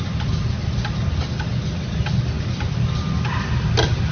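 Kienzle Westminster-chime wall clock ticking and clicking as its minute hand is pushed round toward the hour, with one sharper click about four seconds in.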